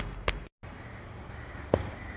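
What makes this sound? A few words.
ambience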